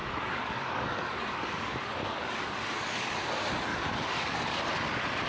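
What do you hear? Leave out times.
Wind buffeting the microphone over a steady hiss of bicycle tyres on a wet road at about 14 km/h.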